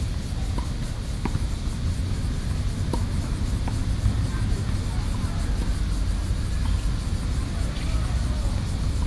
NATIONAL TAIWAN UNIVERSITY COLLEGE OF MEDICINE - Basketball and Tennis
Basketball, Tennis, Environmental Noise, Sony PCM D50 + Soundman OKM II
Zhongzheng District, 仁愛林森路口, 6 August, 18:22